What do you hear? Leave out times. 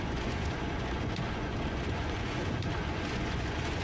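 Steady rumble and tyre hiss heard inside a vehicle's cab as it drives along a wet, rain-covered street.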